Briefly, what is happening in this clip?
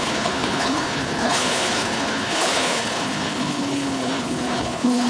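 2001 Porsche 996 GT3 Cup's 3.6-litre flat-six at racing speed.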